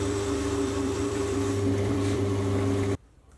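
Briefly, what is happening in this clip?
Sieg C3 mini lathe running steadily while turning an aluminium pulley, a steady machine hum with a few fixed tones and a cutting hiss.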